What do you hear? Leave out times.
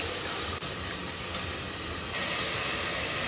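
Steady bubbling hiss of a pot of mutton trotters boiling in their stock, in several short cuts that step the level up and down.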